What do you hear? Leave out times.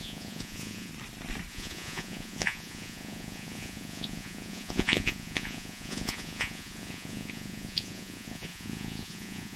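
A kitten purring faintly and steadily while it plays, with small scattered clicks and rustles from its play.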